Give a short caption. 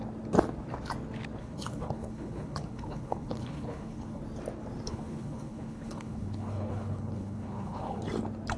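A person eating spoonfuls of broth and rice: quiet chewing and mouth sounds, with scattered sharp clicks of a metal spoon against the stone pot and dishes.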